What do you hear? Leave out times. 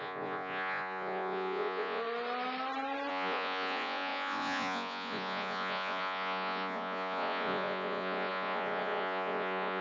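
Race car engine accelerating hard past, its note climbing in pitch.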